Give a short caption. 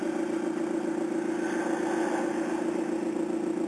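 Simulated diesel towboat engine from a Graupner sound module, played through the model boat's onboard speaker: a steady running drone with a fast, even pulse.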